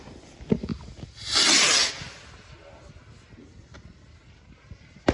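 A firework igniting with a short, loud hiss about one and a half seconds in that lasts under a second, followed by a few faint ticks.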